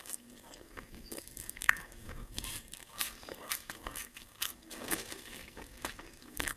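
Close-miked chewing of McDonald's fast food: irregular wet crunches and mouth sounds, with the loudest crunching about one to three seconds in.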